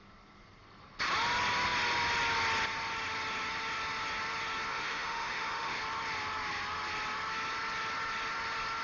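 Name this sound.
sander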